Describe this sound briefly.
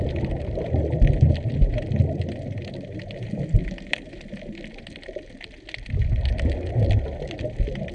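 Underwater sound through a camera housing.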